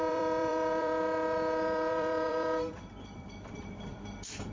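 GE 70-tonner locomotive's air horn holding one long blast of a chord of several notes, which cuts off sharply about three seconds in. After it, the locomotive runs on under the cab noise, with a brief sharp noise burst near the end.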